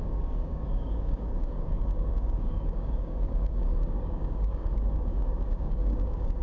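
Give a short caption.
Car driving at highway speed, heard from inside the cabin: a steady, heavy low rumble of road and engine noise with a faint steady whine on top.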